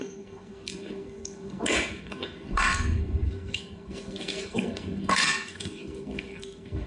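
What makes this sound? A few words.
slurping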